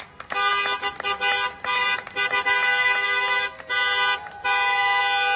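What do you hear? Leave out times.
Horns honking at several pitches in a string of short toots.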